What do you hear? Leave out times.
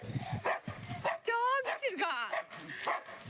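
Dogs barking and yipping.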